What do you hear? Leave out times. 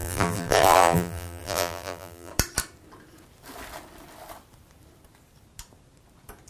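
Hornady Lock-N-Load AP progressive reloading press cycled by hand while loading 22 Nosler cartridges: metal clicks and clatter as the shell plate indexes, with brass cases clinking.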